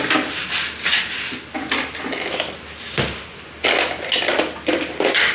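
Plastic toys clattering and knocking together as they are rummaged through in a toy bin: a string of irregular knocks and rattles.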